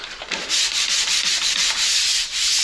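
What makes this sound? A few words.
pole sander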